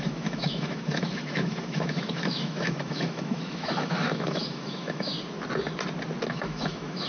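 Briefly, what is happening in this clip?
Phillips screwdriver backing screws out of a 2003 Nissan Pathfinder's plastic door trim panel: scattered small clicks and taps of the tool on the screws and plastic, some sharper than others, with faint short high chirps in the background.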